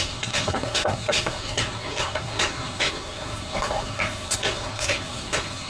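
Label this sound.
wood carving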